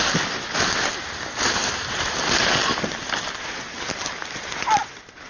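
Tall dry grass swishing and crackling in irregular surges as someone pushes through it on foot.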